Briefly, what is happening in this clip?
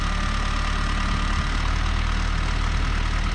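New Holland T2420 compact tractor's diesel engine idling steadily, with scattered sharp metallic clanks and clicks from the rotary mower being hitched to the three-point linkage.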